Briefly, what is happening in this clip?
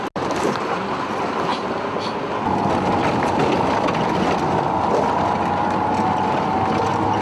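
Off-road vehicle driving over a rough dirt track.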